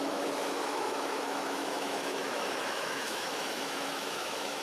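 Steady outdoor background noise with a faint, even hum underneath and no distinct events.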